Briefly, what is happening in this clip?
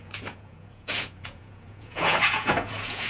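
Irregular scraping, rubbing and light knocking as a crosscut sled's aluminium miter fence and a wooden fence bar are slid and positioned by hand on the plywood sled base.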